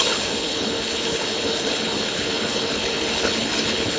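DC TIG welding arc from an XTM 201Di, lift-started at about 35 amps on 0.8 mm sheet metal, striking right at the start and then burning with a steady soft hiss and a faint hum.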